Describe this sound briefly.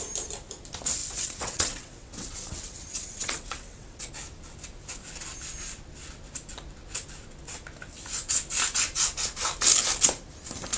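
A sheet of paper being handled and cut with scissors.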